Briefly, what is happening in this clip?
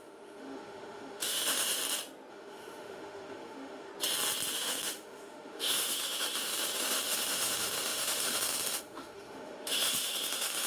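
MIG welder arc crackling and hissing as a shaft is welded to a steel hub.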